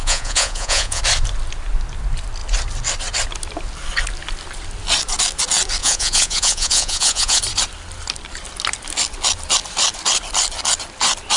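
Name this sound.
knife scraping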